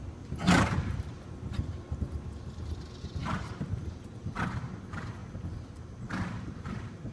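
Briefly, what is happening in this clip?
A ridden horse moving on soft arena footing: muffled hoofbeats and breathing, with several louder noisy snorts.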